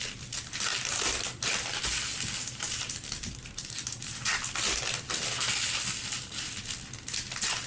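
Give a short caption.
Trading-card packaging being torn open and crinkled by hand: a dense, uneven run of crackly rustles and tearing.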